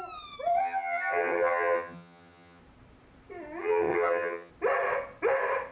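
A five-month-old Rhodesian Ridgeback puppy howling: a long rising howl, then after a short pause a run of about four short howling barks.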